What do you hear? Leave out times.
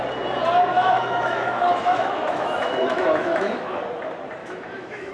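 Voices shouting and talking at a football match, several people calling out at once.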